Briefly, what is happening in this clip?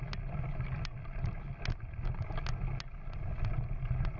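Small motorcycle engine running at a steady speed while riding over a rough dirt track, with frequent clicks and rattles from the bumps.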